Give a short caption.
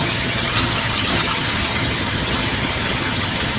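Water running from a kitchen tap into a stainless steel sink as a plastic pitcher is filled and emptied into a crock pot, a steady splashing hiss.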